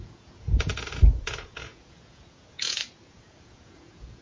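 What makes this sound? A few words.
cordless drill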